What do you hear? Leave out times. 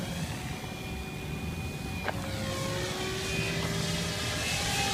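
MSH Protos radio-controlled helicopter's motor and rotor whining as it climbs away in flight, the pitch sliding up and down as it moves.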